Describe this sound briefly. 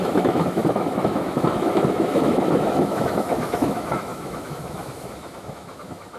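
Steam locomotive No. 72 Fenchurch, an LBSC A1 Terrier tank engine, approaches with a steady hiss of steam that grows louder and peaks just before it passes.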